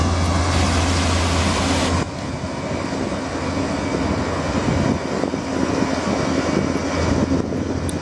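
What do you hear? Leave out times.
Passenger hovercraft's engines and twin ducted propellers running with a steady loud drone, over a rushing wash of air and spray.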